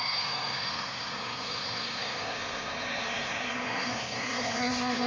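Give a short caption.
Align T-Rex 600 radio-controlled helicopter in flight: a steady high whine from its drivetrain and rotors.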